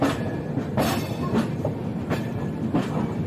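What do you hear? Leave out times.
Express-train wheels running over rail joints and points: irregular sharp clicks and knocks over the steady rumble of the moving coach, heard from an open doorway.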